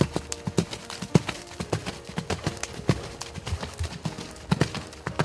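Hoofbeats of a ridden Thoroughbred horse moving at trot and canter on sand arena footing: a quick, uneven run of dull strikes, several a second.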